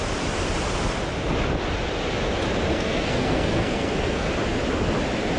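Waterfall pouring, a steady loud rush of water.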